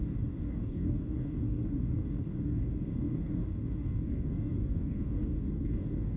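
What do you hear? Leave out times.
Steady cabin noise of a Boeing 737-700 in flight, heard from a rear window seat: the deep, even rumble of the CFM56-7B engines and the rushing airflow, with a faint steady high whine above it.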